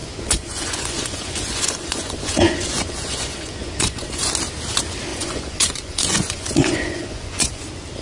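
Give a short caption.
Sharp, irregular knocks and scrapes of a machete blade against stone and soil, about eight spread unevenly, as a half-buried rock is worked loose.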